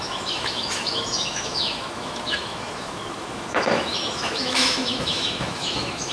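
Small birds chirping continuously in the background. A few sharp clicks and knocks of hand tools and parts being handled in a car's engine bay break through, the loudest a quick pair about three and a half seconds in.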